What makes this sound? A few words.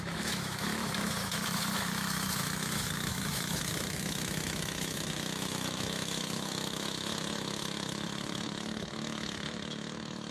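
go-kart engine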